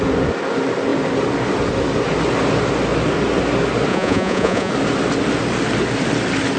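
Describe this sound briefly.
A motorboat's engine running steadily, with water rushing against the hull and wind on the microphone.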